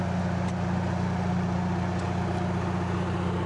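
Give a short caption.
Generator set's engine running steadily at a constant speed.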